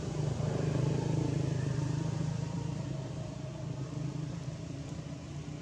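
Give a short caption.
Engine noise of passing motor vehicles.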